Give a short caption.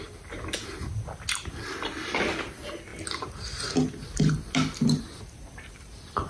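Close-miked chewing of a mouthful of cheeseburger: irregular wet smacks and clicks of the mouth.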